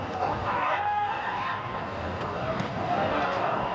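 Football being kicked and bouncing on a hard court, with players' voices calling out across the pitch.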